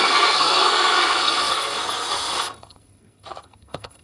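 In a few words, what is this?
power tool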